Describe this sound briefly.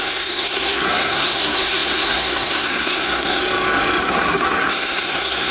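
Wood lathe running while a gouge takes heavy roughing cuts on a small spinning wooden blank.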